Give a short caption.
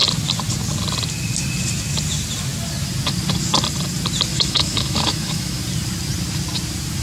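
Scattered sharp clicks and crackles of a twig and dry leaf litter as a baby monkey gnaws on a twig and moves about.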